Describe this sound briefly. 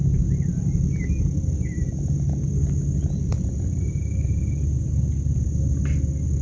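Lakeside outdoor ambience: a low rumble of wind on the microphone under a steady high-pitched insect drone.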